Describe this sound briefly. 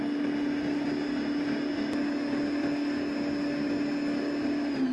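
Electric food processor motor running loud and steady as it blends powdered Oreo biscuits and milk into a creamy batter.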